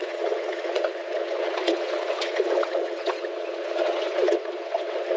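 Water sloshing and gurgling against the hull of a small fishing boat, a steady watery rush broken by frequent small splashes and clicks.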